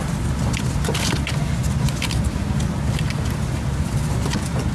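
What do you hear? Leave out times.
Steady low background rumble.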